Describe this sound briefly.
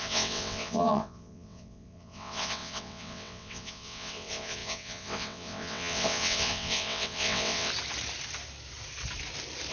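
Dry leaf litter and maize leaves rustling and crackling, with footsteps on the leafy ground as someone moves through a corn field. The sound is irregular throughout, with a few sharp snaps or knocks.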